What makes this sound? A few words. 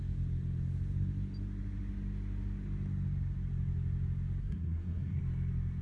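car engine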